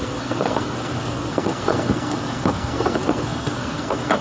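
Irregular clicks and knocks of a white plastic drain fitting being handled and pulled off its pipe at the bottom of a plastic duck pond, with a few sharper knocks about four seconds in.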